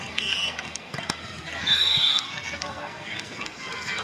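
Players' voices calling and shouting across outdoor beach volleyball courts, with a sharp referee's whistle blast about two seconds in, the loudest sound, lasting about half a second.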